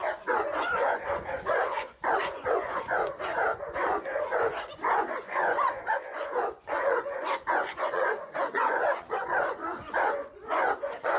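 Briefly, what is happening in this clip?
Dogs barking rapidly and without pause, several barks overlapping, as alarm barking at a masked stranger.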